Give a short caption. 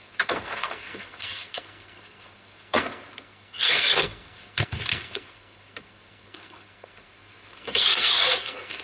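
Hard plastic armrest console parts being handled and fitted into a metal frame.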